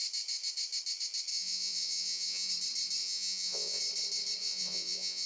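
Cricket chirping: a steady, rapid pulsing trill at about seven pulses a second. A low hum comes in about one and a half seconds in, and a few short falling squeaks sound over it.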